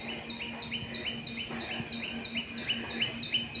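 A bird calling outdoors with short, upward-hooked chirps repeated about four times a second, alternating between two pitches, over a steady high-pitched insect drone.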